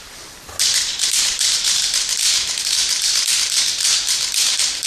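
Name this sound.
percussion ensemble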